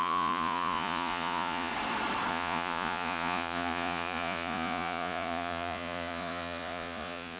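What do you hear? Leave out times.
Yamaha FZS600 Fazer's inline-four engine under way.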